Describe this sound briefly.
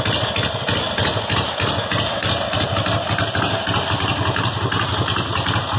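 1976 Harley-Davidson XLCH Sportster's 1000 cc Ironhead V-twin idling, a steady run of uneven exhaust pulses.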